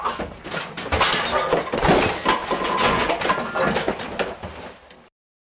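Crashing scuffle: a dense run of smashing, banging and breaking, with glass shattering, that cuts off suddenly after about five seconds.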